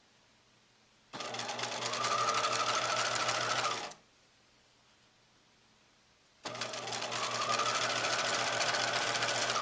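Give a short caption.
Sewing machine stitching rickrack onto a fabric pocket in three runs.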